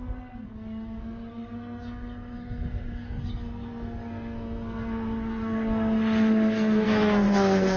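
A motor engine droning steadily, growing louder toward the end with a rushing noise and its pitch sliding down as it passes.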